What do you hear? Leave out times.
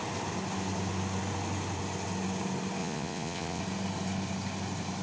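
Kubota crawler combine harvester running steadily while harvesting corn: a constant low engine hum with broad mechanical noise from the working machinery over it.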